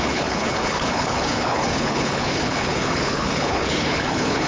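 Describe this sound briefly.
Steady rumble and whine of jet airliner engines, muffled by the terminal window glass.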